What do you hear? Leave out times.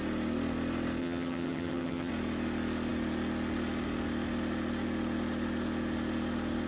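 Westinghouse WH2200iXLT inverter generator's 79cc engine running steadily.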